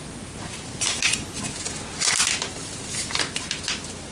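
Coloured paper being folded and creased by hand: short crisp rustles and crackles, the loudest a burst about two seconds in.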